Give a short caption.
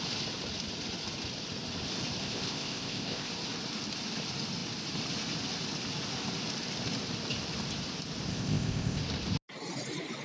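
Heavy rain mixed with hailstones pelting a wet ground surface: a dense, steady hiss of impacts.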